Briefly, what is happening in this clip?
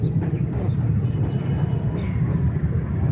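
A steady low mechanical hum, like an engine or motor running.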